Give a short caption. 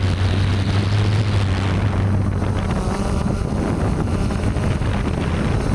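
3DR Solo quadcopter's electric motors and propellers buzzing steadily in flight, heard from the drone's own camera.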